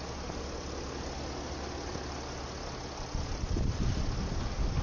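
Mercedes ML 350's V6 engine idling steadily. About three seconds in, a louder, uneven low rumble joins it.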